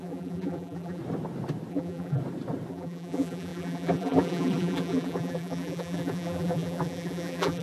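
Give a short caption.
Automatic car wash: a steady rush of water spraying on a car's body, with many scattered spatters and knocks.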